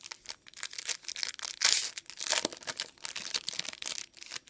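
Foil wrapper of a trading-card pack crinkling and tearing as it is ripped open by hand: a quick, continuous run of crackles, loudest about two seconds in.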